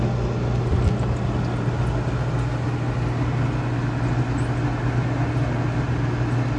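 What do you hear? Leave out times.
Rain chamber running: a steady low pump hum under an even hiss of water falling into the tank.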